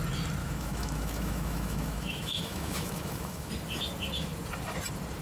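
Water boiling in a stainless steel saucepan with pork and chicken, bubbling faintly, while a metal ladle stirs and skims, giving a few short squeaks and one light tap against the pot about four and a half seconds in.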